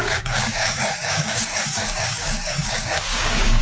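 Graphite pencil rubbing and scratching on sketchbook paper, faint and steady, as loose repeated strokes rough in a large oval.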